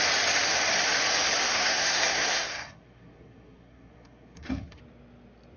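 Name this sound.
toy motor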